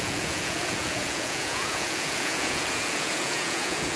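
Shallow river rapids rushing over boulders: a steady, even rush of white water.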